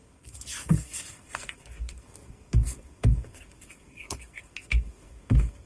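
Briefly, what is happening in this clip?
Paper being handled and folded by hand on a desk.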